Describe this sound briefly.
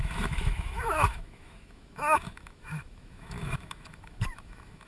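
Wind rumbling on the camera microphone.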